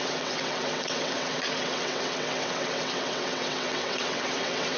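Steady low sizzle of a skillet of onion, spinach, garlic and diced tomatoes cooking on the stove, with a few faint clicks of a metal fork against a glass baking dish as baked chicken is pulled apart.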